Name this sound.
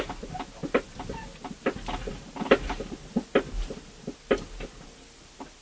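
clicks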